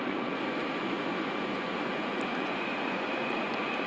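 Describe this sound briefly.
Jet engines of a Boeing 747-436, Rolls-Royce RB211-524G turbofans, running steadily: an even rush with faint steady whining tones over it.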